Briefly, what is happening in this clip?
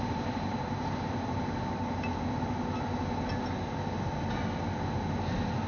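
Steady hum of heavy workshop machinery with a thin high whine.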